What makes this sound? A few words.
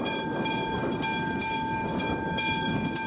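crossing bell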